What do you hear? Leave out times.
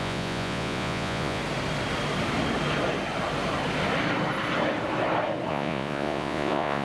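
Business jet's engines at takeoff power during the takeoff roll and climb-out.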